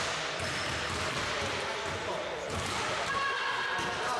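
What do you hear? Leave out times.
Several basketballs bouncing irregularly on an indoor court floor as players dribble and shoot during a warm-up, the thumps coming thick and overlapping throughout.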